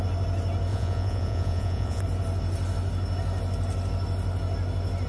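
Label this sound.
train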